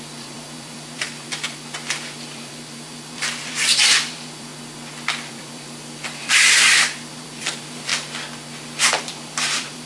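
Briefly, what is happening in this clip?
Scattered soft swishes, scuffs and light clicks from a karate uniform and bare feet moving on foam mats as a kata is performed slowly, over a steady low hum.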